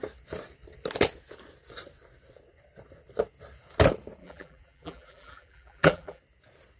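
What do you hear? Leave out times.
Cardboard box and its inner packaging being handled and pulled open: scraping and crinkling broken by a few sharp knocks.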